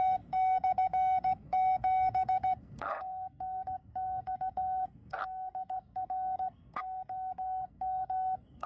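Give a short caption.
Morse code (CW) sent by hand on a straight key. It is heard as the Yaesu FT-817 transceiver's single-pitch sidetone beeping on and off in dots and dashes, with a few sharp clicks now and then.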